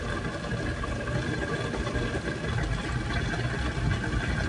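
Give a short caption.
Kitchen sink garbage disposal running.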